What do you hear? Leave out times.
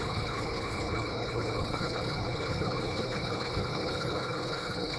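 An 80cc two-stroke motorized-bicycle engine kit running under way, a steady engine note.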